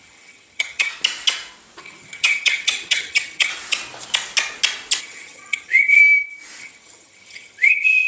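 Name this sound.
whistling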